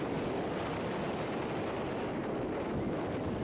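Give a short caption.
Sea surf breaking on a sandy beach.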